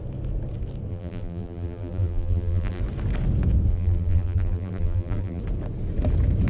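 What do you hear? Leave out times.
Wind buffeting the microphone of a camera riding on a mountain bike going downhill, with the tyres rumbling over a rough trail.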